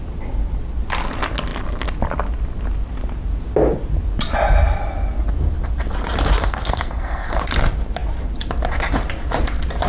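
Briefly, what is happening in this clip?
Plastic snack-chip bag crinkling as it is handled, in several bouts.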